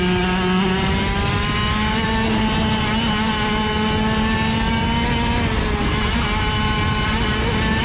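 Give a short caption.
IAME KA100 100cc two-stroke kart engine at full race pace, heard from the driver's seat, its revs climbing steadily on the straights and dropping sharply for the corners several times.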